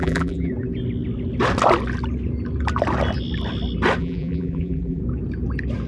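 Water splashing and trickling beside a kayak: a handful of short, separate splashes, the loudest about one and a half seconds in.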